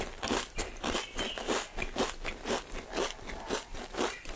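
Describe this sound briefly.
Close-up crunching and chewing of a chocolate-coated round snack: a dense, irregular run of crisp bites and chews.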